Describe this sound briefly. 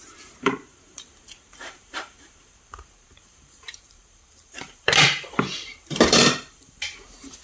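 A brass lock cylinder being taken apart by hand with pliers on a plastic pinning tray: scattered metal clicks, taps and scrapes, with a few longer bursts of handling.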